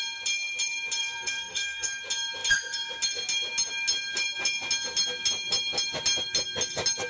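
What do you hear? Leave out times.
381 mm gauge Krauss Liliput miniature steam locomotive pulling away with a train of open coaches.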